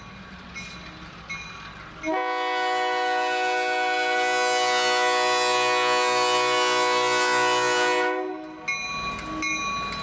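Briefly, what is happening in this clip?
Three GP15-1 diesel-electric locomotives approach, their EMD 645 V12 engines growing louder.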